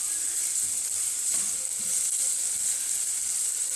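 Sliced onions sizzling steadily in hot oil in a metal pot, while a spatula stirs them.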